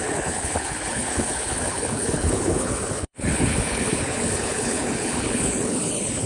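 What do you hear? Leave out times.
Steady ramp noise from a parked Boeing 717-200 jet airliner.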